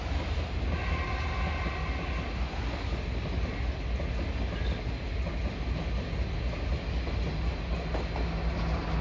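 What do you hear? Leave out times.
A diesel multiple-unit express train approaches and runs through a station at speed without stopping. A steady low rumble grows fuller as it nears.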